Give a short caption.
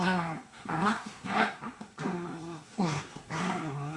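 Two small dogs growling in repeated bouts while they wrestle each other in rough play.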